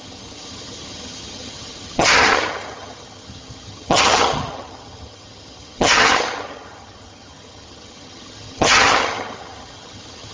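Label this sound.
pistol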